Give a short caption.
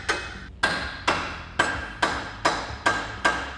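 Hammer blows driving a tight steel track bar bracket onto a Jeep Wrangler JK's axle.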